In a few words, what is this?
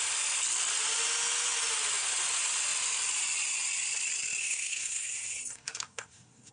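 angle grinder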